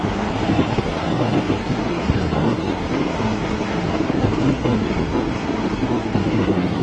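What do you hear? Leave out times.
Loaded double-deck car-transporter freight wagons rolling slowly past: a steady noise of wheels on rail.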